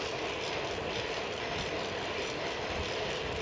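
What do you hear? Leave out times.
Steady rush of wind over the microphone with bicycle tyre and road noise from riding at speed, the low end buffeting unevenly.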